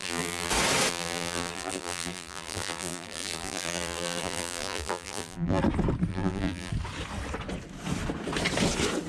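Packing tape torn off a cardboard box, a rasp lasting about a second and a half, followed by a few sharp knocks and scattered rustling as the box is handled and opened.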